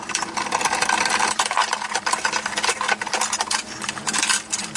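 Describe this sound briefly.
Metal clinking, tapping and rattling as tools, screws and aluminium modules are handled while an avionics transceiver cabinet is taken apart, with many sharp irregular clicks and a faint low hum that comes and goes.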